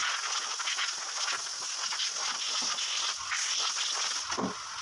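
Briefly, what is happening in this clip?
Metal chips being wiped and swept across a steel milling machine table.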